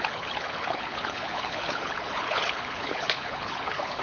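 Shallow creek water babbling and trickling close by, with many small splashes and drips as a dog wades through it.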